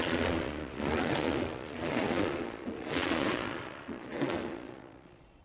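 Footsteps scuffing on a hard floor, about one a second, four in a row, over a low steady rumble; they fade away over the last two seconds.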